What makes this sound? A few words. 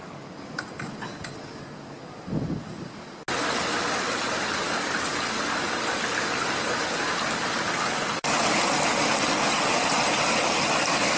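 water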